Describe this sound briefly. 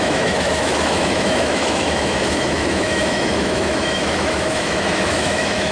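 Loaded coal cars of a long freight train rolling steadily past: the continuous rumble and clatter of steel wheels on rail, with a steady high whining tone over it.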